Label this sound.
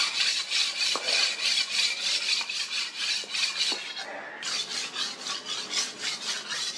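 whetstone sharpening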